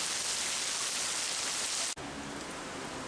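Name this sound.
rain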